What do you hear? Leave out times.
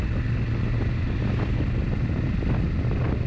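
Suzuki Intruder VS800's V-twin engine running at a steady cruise while riding, with wind and road noise mixed in.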